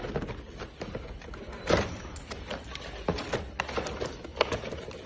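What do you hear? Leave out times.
Cardboard toy box being handled and pulled open: irregular knocks, thuds and scrapes of the box and its packaging.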